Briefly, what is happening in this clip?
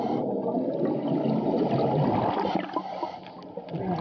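Scuba diver's regulator breathing underwater.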